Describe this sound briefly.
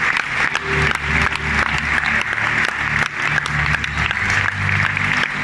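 Audience applause: many people clapping steadily.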